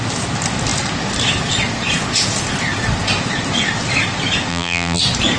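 Small birds chirping in short, repeated calls over a steady background hiss, with a sharper click a little after halfway.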